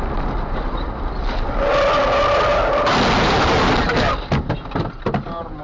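Road noise in a moving car. About two seconds in, a loud held screech with a steady pitch begins. After a second it turns into a loud rushing noise that lasts over a second, and then come a few sharp knocks, typical of a car skidding on the road.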